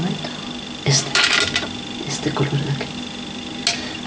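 Light handling noise from a makeup eyeshadow palette: a rapid cluster of sharp clicks about a second in, a few faint taps, and one sharp click near the end. A brief hummed 'mm' comes at the start.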